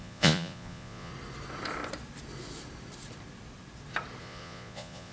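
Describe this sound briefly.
Scattered light clicks and taps from handling the brush and work while shellac is brushed on.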